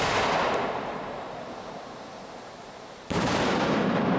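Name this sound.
firework shell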